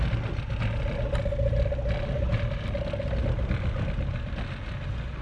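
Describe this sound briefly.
Small outboard motor running steadily with a constant whine, over a low rumble of wind and sea.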